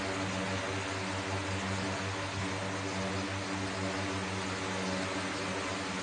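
Steady mechanical hum: a low drone with several steady tones over an even hiss, unchanging throughout.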